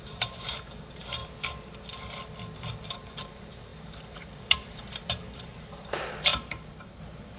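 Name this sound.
electric motor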